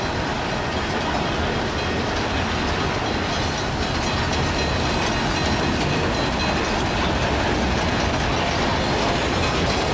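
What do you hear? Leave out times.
Freight train of boxcars rolling slowly past, the wheels clacking over the rail joints.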